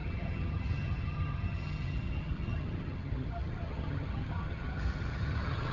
Xinsheng N. Rd., Zhongshan Dist. - walking on the Road
walking on the Road, Traffic Sound
Please turn up the volume
Binaural recordings, Zoom H4n+ Soundman OKM II
Zhongshan District, Taipei City, Taiwan